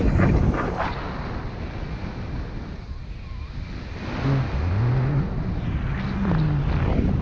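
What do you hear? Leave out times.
Wind buffeting the camera's microphone in flight under a tandem paraglider.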